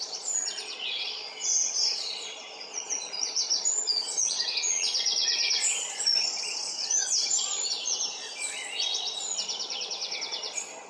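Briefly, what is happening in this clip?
Dawn chorus of garden songbirds, with wren and blackbird among them: overlapping songs and many short, fast, ringing trills follow one another without a break. A steady low rumble of distant road traffic runs underneath.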